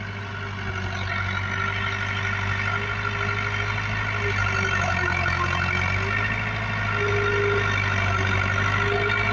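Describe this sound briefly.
A New Holland 640 tractor's diesel engine runs steadily under load while it pulls a tine cultivator through dry field soil. It fades as the tractor moves away to the far end of the field.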